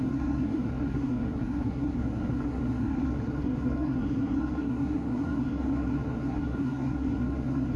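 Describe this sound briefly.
Boeing 757-300 turbofan engines at climb thrust, heard inside the cabin: a loud, steady drone with a strong low hum and a fainter high whine.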